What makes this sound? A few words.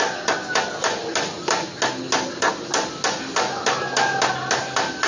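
hammer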